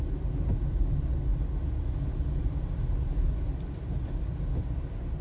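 Suzuki Swift driving on a wet road, heard from inside the cabin: a steady low rumble of engine and road noise.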